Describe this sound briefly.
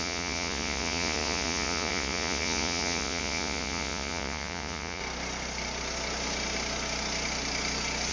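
Woodland Mills HM126 portable bandsaw mill running under load, its small gasoline engine running steadily as the band blade saws lengthwise through a pine log.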